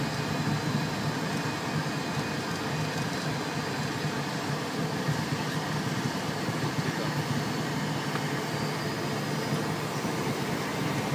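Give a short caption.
Cessna Citation II's twin Pratt & Whitney Canada JT15D turbofans heard from the cockpit, spooling up to takeoff power with a rising whine.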